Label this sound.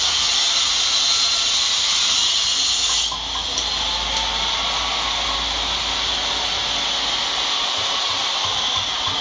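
stone rasping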